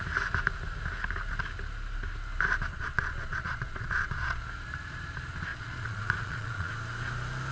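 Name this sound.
side-by-side engine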